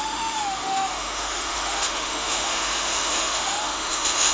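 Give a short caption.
Street traffic noise from vehicles passing on a town road, heard through a phone's speaker as a steady hiss.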